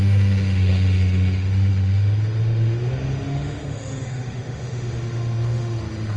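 A vehicle engine running steadily at low revs, its pitch shifting slightly about three seconds in.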